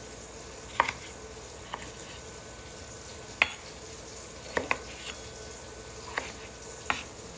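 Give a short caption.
A chef's knife chopping onion and tomato on a plastic cutting board.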